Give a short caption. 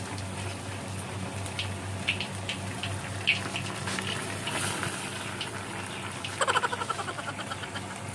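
Water gushing and filling into a stainless-steel cooking pot on a gas stove, a steady hiss with a low hum under it and a few louder stretches.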